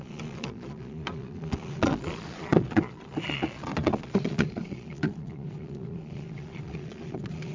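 Steady whine of an electric bow-mounted trolling motor holding the kayak in place, with scattered knocks and rattles of a landing net, rod and fish being handled against the plastic kayak hull.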